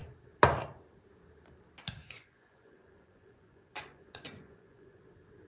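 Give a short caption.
Metal serving spatula scraping cooked rice into a ceramic bowl.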